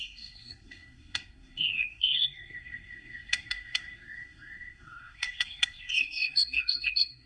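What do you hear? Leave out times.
White-rumped shama singing in four bursts of rich, rapid whistled phrases, many notes sliding downward, with sharp clicking tack notes between the phrases.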